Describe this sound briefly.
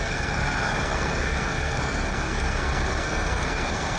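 Heavy diesel engines idling steadily, a constant low rumble with no change.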